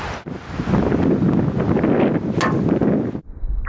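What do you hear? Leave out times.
Wind buffeting the microphone, broken by a few sharp clicks of an 8 iron striking golf balls off turf.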